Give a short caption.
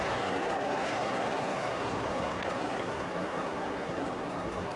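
Class 360 electric multiple unit running away along the track, its wheel-on-rail noise a steady rush that fades as it recedes.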